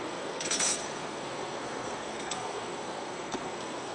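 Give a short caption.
Steady hiss of shop background noise.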